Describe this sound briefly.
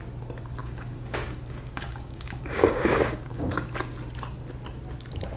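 Close-miked eating of chicken noodles: chewing and biting.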